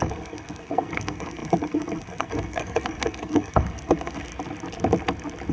Soundscapes > Nature
Burning Bamboo Stalk
A recording of the internal vibrations of a bamboo stalk as it burns underneath a wood fire. Equipment: Metal Marshmellow Pro contact microphone.
burning, experimental, soundscape, bamboo, field-recording, ambience, nature